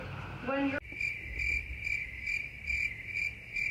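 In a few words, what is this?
cricket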